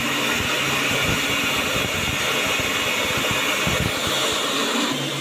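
Electric diamond core drill on a rig stand running steadily, its water-fed core bit boring into a reinforced concrete wall, dipping slightly in level about five seconds in.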